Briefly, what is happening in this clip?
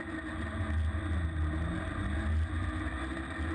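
Engine of a small red recreational vehicle running under way through deep snow, its pitch rising and falling several times as the throttle changes.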